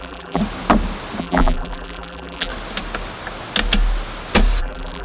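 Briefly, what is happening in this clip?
Steady hiss of rain, with sharp clicks and knocks from a folding backpacking table's metal frame and slatted top being put together.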